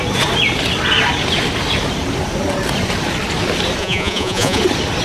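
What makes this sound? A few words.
crow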